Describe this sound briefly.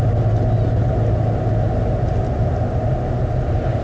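Steady low rumble of a car driving along a paved road, engine and tyre noise heard from inside the cabin.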